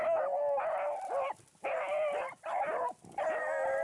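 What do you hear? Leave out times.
A pack of rabbit beagles baying in overlapping, nearly continuous calls as they work a rabbit's scent through brush.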